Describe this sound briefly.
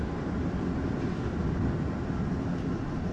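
Düwag GT8S articulated tram in motion, heard from inside the passenger car: a steady low rumble of wheels on rails and running gear, with occasional faint clicks.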